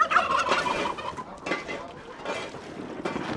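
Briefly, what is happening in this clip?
Turkey gobbling.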